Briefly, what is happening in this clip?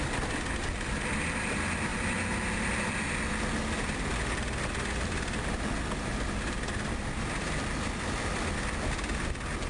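Steady road noise of a car driving on a winding mountain road, tyre and engine rumble heard from inside the cabin.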